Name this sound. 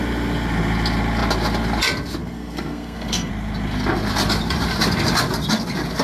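engine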